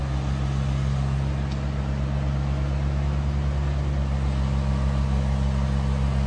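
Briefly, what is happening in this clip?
Kubota U48-4 mini excavator's diesel engine running steadily, its low hum changing note now and then as the arm and bucket are worked.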